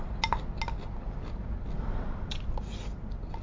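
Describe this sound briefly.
Eating utensils clicking and tapping against plates and bowls many times over, with some chewing in between.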